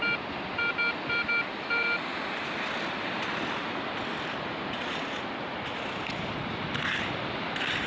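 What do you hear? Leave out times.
Surf washing on the shore.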